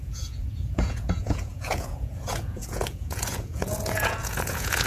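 A utensil stirring and scraping crumbly, damp tapioca-starch and flour dough in a stainless steel bowl: irregular scraping, crunching strokes. A few dull knocks come near the end as hands start pressing the dough.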